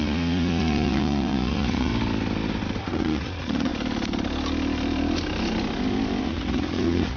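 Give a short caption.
Dirt bike engine on a KTM enduro motorcycle, revving up and down repeatedly while riding.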